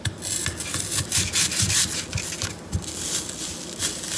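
A knife cutting an apple: short, irregular sawing and scraping strokes with light taps.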